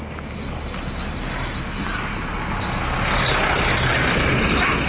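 A motor vehicle passing close by: its noise rises to a peak about four seconds in, then fades.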